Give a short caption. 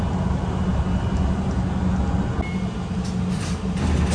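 Steady low rumble and engine hum of a city bus in motion, heard from inside the passenger cabin.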